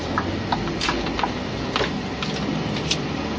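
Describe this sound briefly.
Scania G460 truck's diesel engine heard from inside the cab, pulling a heavy load.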